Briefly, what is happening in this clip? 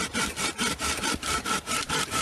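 Small fixed-blade knife shaving a wooden stick into a feather stick for fire tinder.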